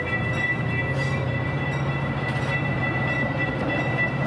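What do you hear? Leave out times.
Metra stainless-steel bilevel commuter coaches rolling past close by, their wheels clicking over the rail joints.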